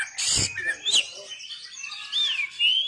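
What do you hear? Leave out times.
Oriental magpie-robin (kacer) singing a continuous run of quick, varied whistled phrases that swoop up and down, with a few sharp, piercing notes.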